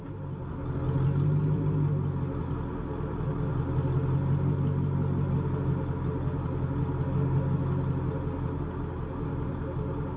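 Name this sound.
car exhaust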